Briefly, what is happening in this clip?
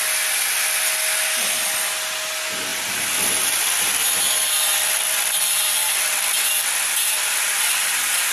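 Angle grinder with a cut-off wheel cutting a metal bracket clamped in a vise.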